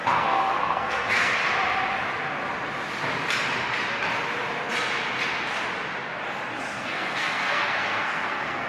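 Ice hockey play at a rink: several sharp knocks of stick and puck, the loudest about half a second in with a brief ring after it, over a steady noisy rink background.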